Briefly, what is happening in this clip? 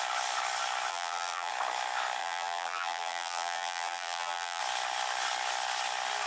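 Hand-held applicator pad rubbing hard wax oil into pallet-board wood.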